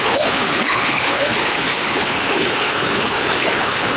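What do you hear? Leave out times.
Swollen, muddy creek running: a faint, steady rush of flowing water, with a few small clicks and short faint chirps.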